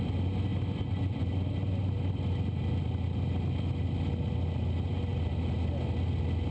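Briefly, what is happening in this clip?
Sand rail's engine running loud and steady while driving over sand dunes, heard from inside the open roll-caged cab.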